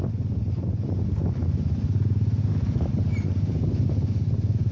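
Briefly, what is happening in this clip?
Off-road dune buggy engine running steadily at low road speed on a dirt road, with a few short knocks and rattles from the bumps.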